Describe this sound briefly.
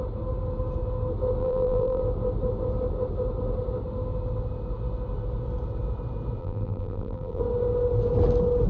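A route bus heard from inside the cabin while under way.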